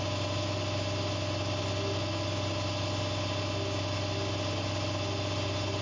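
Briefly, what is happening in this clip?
Air compressor running steadily, a loud even motor hum with a strong low drone.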